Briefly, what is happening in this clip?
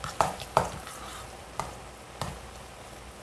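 A hand squeezing and mixing a wet cauliflower crust mixture in a stainless steel bowl.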